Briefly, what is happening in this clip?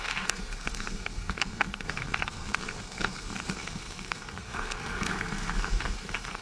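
Skis or a board sliding and scraping over snow.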